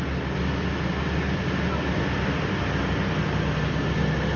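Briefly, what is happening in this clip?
A train running through a station.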